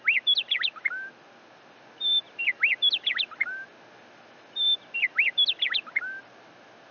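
A songbird's phrase of quick high chirps and whistles ending on a lower note, repeated the same way about every two and a half seconds, four times, over a faint steady hiss.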